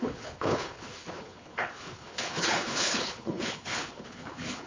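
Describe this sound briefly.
Handling noise of paper and a picture frame.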